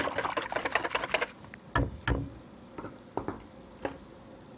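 Egg-and-milk marinade being beaten in a bowl: a rapid run of clattering strokes that stops about one and a half seconds in, followed by a few separate knocks.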